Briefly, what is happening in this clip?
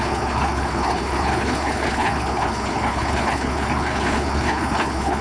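Heavy diesel engine of earthmoving equipment running steadily, with a dense, rapid clatter.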